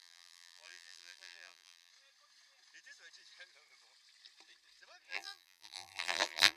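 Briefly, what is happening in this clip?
Mountain bike tyres splashing through shallow floodwater.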